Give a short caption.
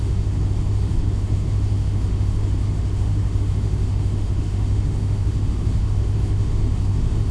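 AE86 Trueno's swapped-in five-valve 4A-GE engine idling in traffic, heard inside the cabin as a steady low hum.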